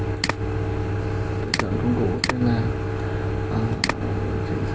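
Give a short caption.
Computer mouse clicking: nine sharp single clicks at uneven intervals over a steady low electrical hum.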